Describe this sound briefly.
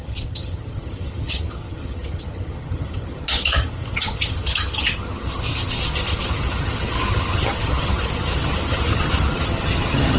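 Hair being washed at a barber's shampoo sink: water running and splashing, with fingers rubbing through wet hair.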